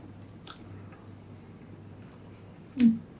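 Hand-eating sounds: fingers mixing and squishing rice on steel plates, with a faint low hum, a small click, and one short loud sound about three seconds in.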